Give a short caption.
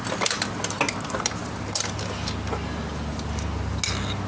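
Socket wrench clicking and metal tools clinking as the 14 mm bolt of a scooter's exhaust bracket is worked loose.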